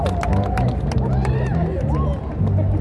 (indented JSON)
{
  "title": "Oxford Circus Underground Station, Oxford St, Soho, London, UK - Extinction Rebellion: end of poem declaimed by the green man",
  "date": "2019-04-12 18:57:00",
  "description": "Lots of colourful people and performances took place as the extinction rebels block off Oxford Circus for their climate justice fashion show.",
  "latitude": "51.52",
  "longitude": "-0.14",
  "altitude": "28",
  "timezone": "Europe/London"
}